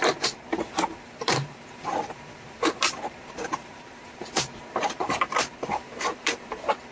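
Wooden jigsaw puzzle pieces clicking and tapping against each other and the tabletop as they are picked up, shuffled and fitted. The clicks come irregularly, some singly and some in quick runs of two or three.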